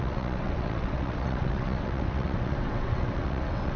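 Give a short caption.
Steady low rumble and hiss of outdoor background noise, unchanging throughout, with a few faint high chirps.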